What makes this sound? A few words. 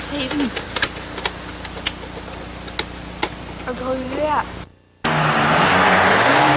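vehicle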